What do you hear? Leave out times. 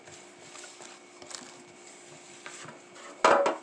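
Kitchen clatter: a spatula scraping and knocking in a plastic mixing bowl of brownie batter while a metal baking pan is handled on a wooden table.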